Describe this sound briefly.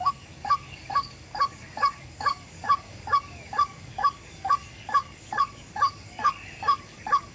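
White-breasted waterhen calling.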